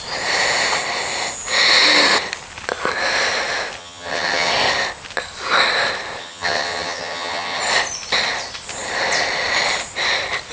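A young woman's heavy breathing: separate rasping breaths, one every one to two seconds. From about two-thirds of the way in, a high, rapidly repeating insect trill runs beneath the breaths.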